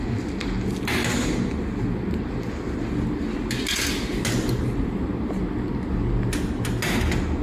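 Steel surgical instruments clicking and clinking: hemostat forceps being handled and set down on a stainless steel table. About half a dozen sharp clicks come in small clusters, about a second and a half, three and a half to four and a half, and six and a half seconds in, over a low steady hum.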